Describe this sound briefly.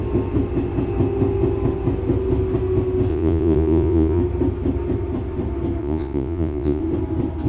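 Tobu 6050-series electric car running, heard from inside just behind the crew cab. The TM-63 traction motor and gear whine glides slowly down in pitch over the rumble and rhythmic clatter of the bogies on the rails. The loose doors rattle.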